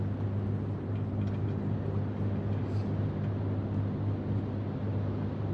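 Steady low drone of ship diesel engines running across the harbour water, an even hum that holds without change.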